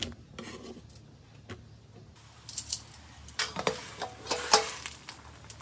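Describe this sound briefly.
Knife cutting potato on a wooden chopping board, with sharp, irregular strokes.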